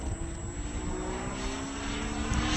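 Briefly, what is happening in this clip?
Radio-controlled Extreme Flight Edge 540T aerobatic model plane flying overhead.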